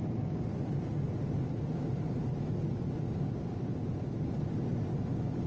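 Steady low rumble of jet engines and rushing air inside the cabin of a Boeing 777-300 airliner climbing out shortly after takeoff.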